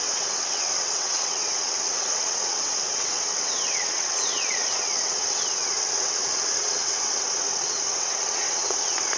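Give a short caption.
A steady, high-pitched chorus of insects.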